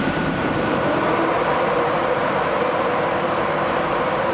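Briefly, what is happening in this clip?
Class 91 electric locomotive standing at the platform, its cooling fans and blowers running with a steady loud hum made of several held tones.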